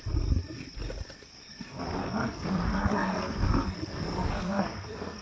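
Lion growling over its prey: a short low grumble about half a second in, then a long growl from about halfway through to near the end.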